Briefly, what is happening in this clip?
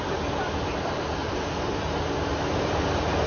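Steady rushing air noise on the flight deck of a Boeing 747-400 in flight.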